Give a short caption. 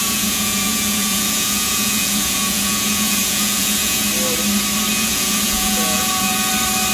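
Steady whir and hiss of running shop machinery, with a few faint whining tones that shift slightly in pitch.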